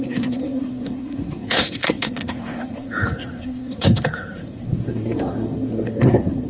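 Several sharp knocks and metallic clinks of gear being handled on an aluminum boat's deck, over the steady low hum of an electric trolling motor.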